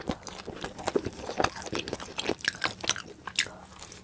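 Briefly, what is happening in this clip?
Close-miked biting and chewing of pizza: crisp crunches and wet mouth clicks in an uneven, dense run.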